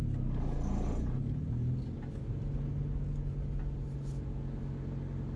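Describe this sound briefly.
A 1998 Honda Civic hatchback's engine heard from inside the cabin, pulling away under a manual gearbox.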